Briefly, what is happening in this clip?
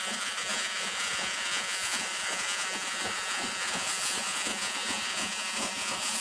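LNER Class D49 4-4-0 steam locomotive 62712 Morayshire letting off steam: a loud, steady hiss of escaping steam with a rough rumble underneath.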